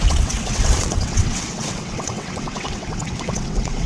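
Fishing reel being cranked, a rapid run of faint ticks as a topwater lure is retrieved. A low rumble fills the first second and a half.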